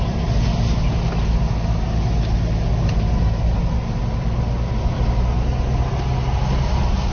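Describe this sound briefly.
Car driving at speed: a steady low drone of engine and road noise.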